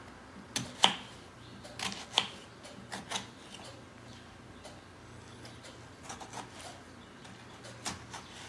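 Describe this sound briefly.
Kitchen knife cutting through a tomato and tapping on a wooden cutting board, an irregular scatter of light clicks.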